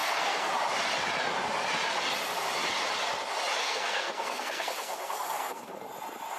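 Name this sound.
train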